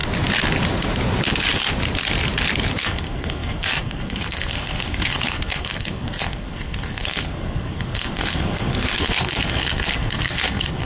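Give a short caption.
Rubik's cube being solved: its plastic layers turned quickly, clacking in bursts of rapid clicks with short pauses between them.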